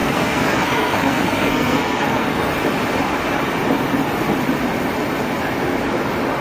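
Snälltåget night-train passenger coaches rolling past along the platform: a steady rumble of wheels on rails.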